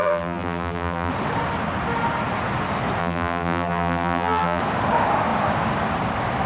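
Steady hum of distant road traffic, with a couple of short yips from a young Malinois in the first half-second.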